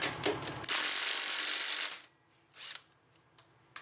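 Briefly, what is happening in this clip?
Metallic clicks and clinks of hand tools and parts on a car's front suspension.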